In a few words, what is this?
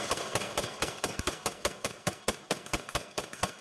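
rifle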